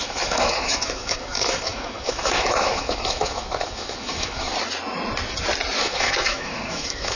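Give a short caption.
Cardboard box and clear plastic tray of a computer mouse's packaging being handled and worked open, giving scattered crinkles, scrapes and sharp little taps over a steady hiss.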